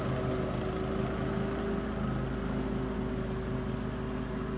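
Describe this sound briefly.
Walk-behind lawn mower engine running steadily while cutting tall, thick grass.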